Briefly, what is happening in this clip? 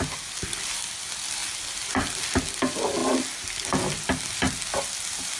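Wooden spatula stirring and scraping a frying pan of egg kothu, with irregular sharp knocks against the pan in clusters over a steady sizzle.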